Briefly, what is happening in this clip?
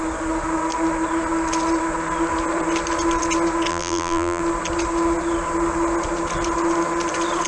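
RadRover fat-tire e-bike riding along a paved trail: a steady whine from its drive and tyres that rises slowly in pitch, over a low rumble.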